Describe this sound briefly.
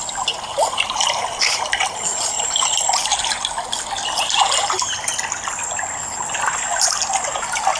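Swimming pool water trickling and dripping, a steady patter of small drops and splashes.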